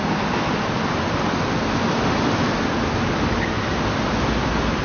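Steady, even roar of road traffic on a city street, with no single vehicle standing out.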